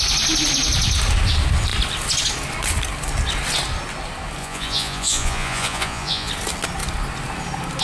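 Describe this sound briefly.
Silver canary giving scattered short, high chirps and calls, opening with a brief high trill, over a low background rumble.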